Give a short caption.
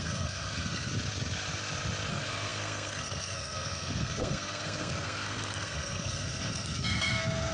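Small pull-start engine of a shoulder-slung paddy reaper (a brush cutter with a reaper head) running at working speed.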